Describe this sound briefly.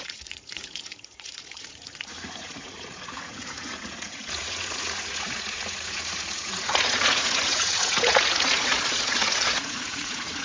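Water from a garden hose gushing and splashing into a metal basin full of cornelian cherries as the fruit is washed, with water spilling over the rim.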